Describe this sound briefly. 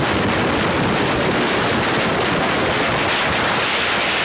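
Freefall wind rushing over the camera microphone: a steady, loud rush of noise.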